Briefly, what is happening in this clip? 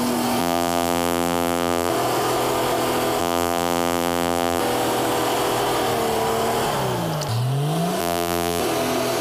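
A 1964 Unimog's turbo diesel engine working hard on a steep muddy climb.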